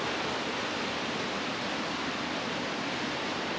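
Water rushing over a low river weir: a steady, unbroken rush of white water.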